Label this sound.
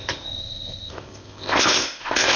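impact wrench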